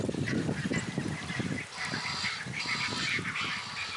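A dense chorus of short, low animal calls overlapping irregularly, with some thinner high-pitched calls joining in the second half.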